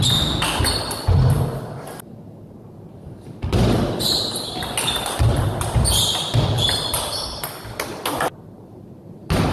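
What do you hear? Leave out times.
Table tennis rallies: the ball clicking sharply on the bats and table in quick, irregular exchanges, with the players' feet thudding on the floor as they move.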